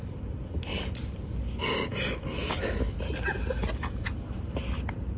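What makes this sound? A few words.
breathing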